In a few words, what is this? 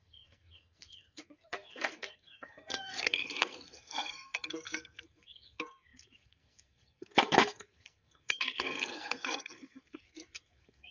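rooster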